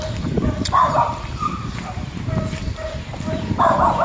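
A dog barking and yipping, with two louder barks about a second in and near the end, over the low rumble of footsteps and the phone being handled while walking.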